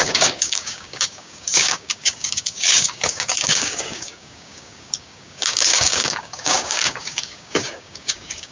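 Plastic card-sleeve pages in a ring binder crinkling and rustling as they are handled and turned, in several short bursts with brief quiet gaps between.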